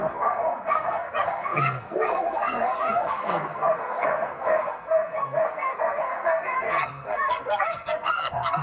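A team of harnessed sled dogs barking, yipping and whining all together in a continuous chorus: the excited clamour of dogs eager to start pulling.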